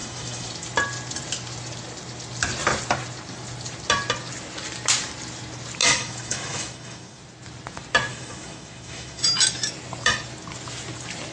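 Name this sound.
spatula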